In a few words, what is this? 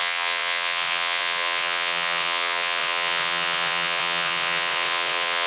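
air engine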